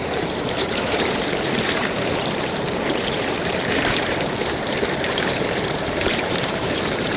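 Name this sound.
water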